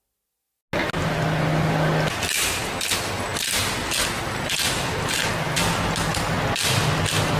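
A black pepper grinder being twisted over the pan, making a sharp crunching click about twice a second. Under it is a steady hiss with a low hum, which starts about a second in.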